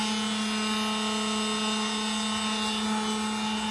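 Steady mechanical hum, like a small motor running, with one strong low tone and many fainter higher ones.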